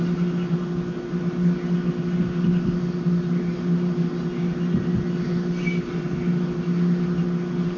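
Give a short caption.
Steady low hum, with faint rubbing and a few light ticks as fingers slide along the fret ends of a Telecaster's maple neck.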